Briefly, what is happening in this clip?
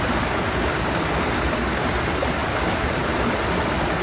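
A small forest stream rushing over boulders in a steady, even torrent of water.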